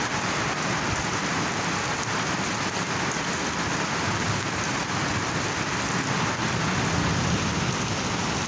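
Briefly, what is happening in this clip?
Heavy rain falling steadily on grass and trees, an even hiss that keeps up throughout.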